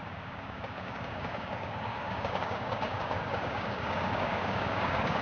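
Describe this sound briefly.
Miniature railway train on 7¼-inch gauge track running towards the microphone, its wheels clattering on the rails and the sound growing steadily louder.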